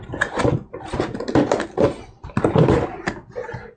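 Cardboard mailer box opened by hand: a run of short, irregular scrapes and taps as the tuck-in lid is pulled free and folded back.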